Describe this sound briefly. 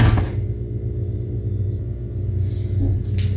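Handling knocks and clicks as objects are moved and set down at a stainless steel kitchen sink.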